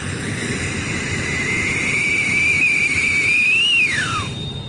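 Coronation 'electric siren' firework fountain: a steady siren whistle over the rushing hiss of the spark jet. The whistle climbs slightly, then swoops sharply down in pitch and dies away a little before four seconds in, and the hiss cuts off abruptly near the end.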